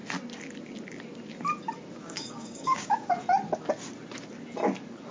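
Young Jack Russell terrier puppies giving a run of short, high squeaks and whimpers, bunched between about one and a half and four seconds in, with light clicks around them.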